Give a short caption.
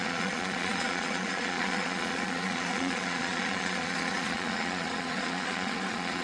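1994 Citizen E32 Swiss-type CNC lathe running through a machining cycle: a steady machine hum made of several tones.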